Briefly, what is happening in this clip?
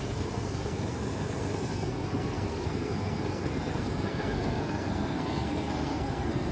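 Machinery of a multi-wagon railway drain-servicing maintenance train running steadily, a continuous loud low drone.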